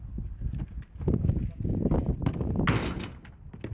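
A string of sharp knocks and thuds, typical of a football being kicked and bounced during a drill, with a heavier low rumble from about one to three and a half seconds in.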